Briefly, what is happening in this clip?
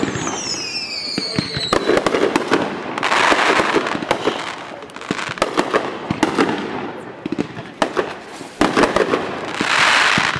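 Aerial fireworks display: shells bursting in a rapid series of sharp bangs and crackles.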